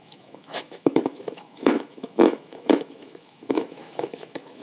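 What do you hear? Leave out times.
Dry bars of edible clay crunching as they are bitten and chewed close to a clip-on microphone.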